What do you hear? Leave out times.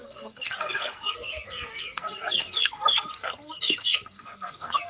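A flock of chickens clucking and calling, with many rapid, short, high chirps that fall in pitch.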